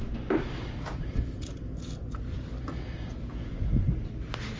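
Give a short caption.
Scattered light clicks and knocks of handling as a small brass figural mantel clock is lifted off a wooden table and turned over in the hand, over a low steady hum.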